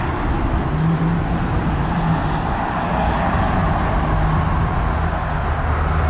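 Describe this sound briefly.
Motor vehicle engine noise and road traffic.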